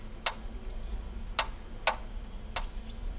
light snow, drops, creaky doors
Maribor, Slovenia, 18 January 2013